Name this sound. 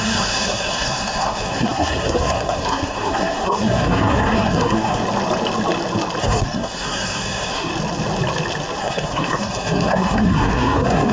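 scuba bubbles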